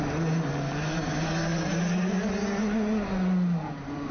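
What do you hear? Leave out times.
Rotax DD2 kart's 125 cc single-cylinder two-stroke engine at racing speed, its pitch climbing as it accelerates and falling off into corners several times.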